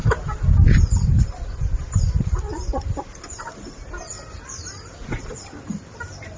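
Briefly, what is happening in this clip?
Backyard chickens clucking at intervals.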